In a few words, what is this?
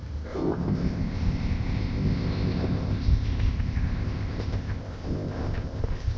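wind noise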